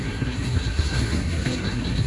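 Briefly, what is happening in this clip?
Freight cars of a Union Pacific local train rolling past, a mix of tank cars and covered hoppers: a steady low rumble of steel wheels on rail with a few faint clicks.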